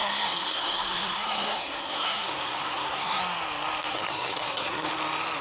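Brushless RC speedboat running fast across the water: a steady motor whine over the hiss of its spray. The pitch dips and comes back up twice with the throttle, then falls away near the end.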